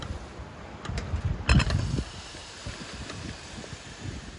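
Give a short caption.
Knife tapping on a plastic cutting board as garlic is chopped.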